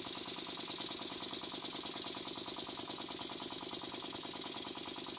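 Blackgates Twin oscillating-cylinder model steam engine running steadily on compressed air, fed on one side only so it drags the other cylinder. It makes a rapid, even mechanical beat with a hiss of exhausting air. It is running well.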